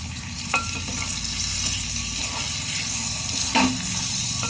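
Chicken fry sizzling steadily in a steel pot on the stove as it is stirred, with a spoon knocking against the pot twice, about a second in and near the end, the second knock louder.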